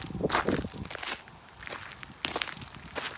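Footsteps crunching on dry dirt and gravel as someone walks with a handheld camera, loudest about half a second in and fainter after.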